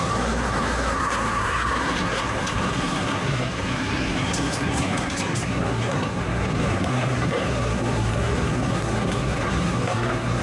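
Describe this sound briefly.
Caterpillar 312C hydraulic excavator's diesel engine running steadily under load, with a steady whine over its hum. Scattered knocks and cracks come as the bucket works through dirt and tree roots.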